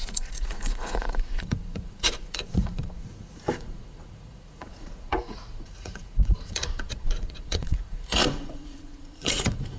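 Scattered metallic clicks and clinks as the rusty gear-shift cable linkage of a Mitsubishi Evo 8 is worked loose by hand and tool, with a couple of louder sharp knocks near the end.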